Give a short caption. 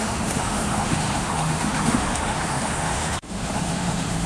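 Tiered garden fountain with shell-shaped basins: water trickling and splashing steadily down the tiers.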